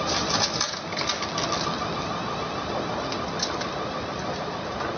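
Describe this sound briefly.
South Western Railway Class 450 Desiro electric train pulling away on a snow- and ice-covered third rail.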